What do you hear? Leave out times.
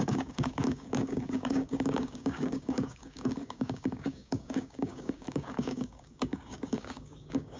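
Sticky, not yet fully activated fluffy slime (glue and shaving foam) being kneaded and stretched by hand, giving a dense, irregular run of sticky clicks.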